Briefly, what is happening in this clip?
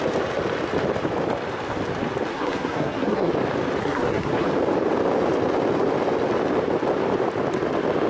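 Steady rush of wind and road noise from a ute driving along, heard from the open back where the dogs ride.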